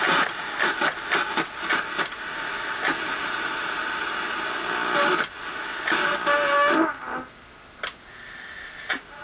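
Grundig Satellit 800 receiver being tuned through the CB band: hiss and static broken by many sharp clicks and crackles as the frequency changes. There is a brief pitched tone about six and a half seconds in, and the noise thins out about a second later.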